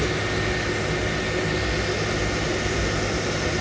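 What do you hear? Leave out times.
Steady mechanical hum of a quay crane's hoist and trolley machinery.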